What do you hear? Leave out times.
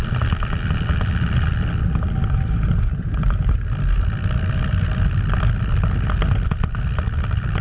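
1971 Thiokol snowcat's engine running steadily under way through snow, heard from on board the machine as a continuous loud low drone.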